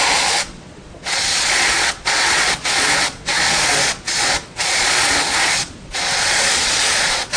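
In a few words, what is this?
airbrush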